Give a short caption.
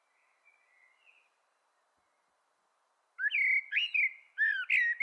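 Northern mockingbird singing.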